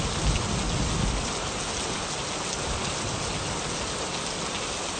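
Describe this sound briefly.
Steady rain falling on a tin roof, an even hiss with no breaks.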